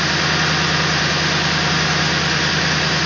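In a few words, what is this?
truck engine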